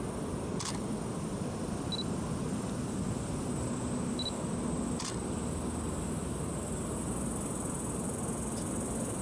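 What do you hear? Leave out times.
Outdoor background noise.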